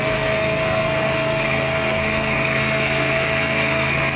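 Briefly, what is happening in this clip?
V8 engine of a tunnel-hull jet boat running steadily under way, over a steady rushing hiss.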